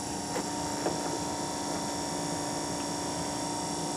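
Small 12-volt DC motor running unloaded with a steady hum, with two light clicks about half a second and a second in.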